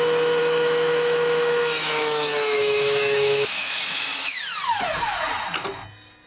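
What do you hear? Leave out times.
Benchtop power woodworking machines milling aromatic red cedar boards into crib slats: a loud, steady motor whine that steps in pitch a few times as the wood is fed.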